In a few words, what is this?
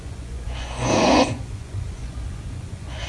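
dog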